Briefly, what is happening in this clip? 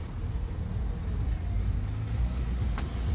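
Steady low rumble of road traffic.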